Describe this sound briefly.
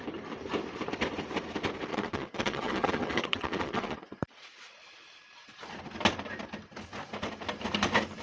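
Wooden spatula stirring semovita in an aluminium pot: quick, continuous scraping strokes.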